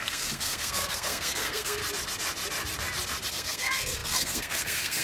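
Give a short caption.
Classroom board being wiped clean with an eraser.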